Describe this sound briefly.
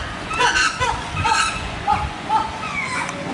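Chimpanzees calling.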